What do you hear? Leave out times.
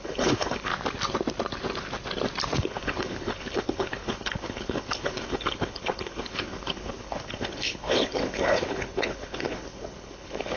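A person chewing and biting food close to a clip-on microphone: wet chewing and mouth clicks of noodles and braised offal, with a few louder, longer slurping sounds spread through.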